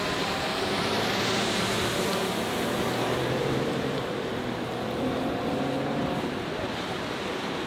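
Outboard motor of a small center-console boat running through choppy water, its pitch shifting a few times as the throttle changes, over a steady rush of water.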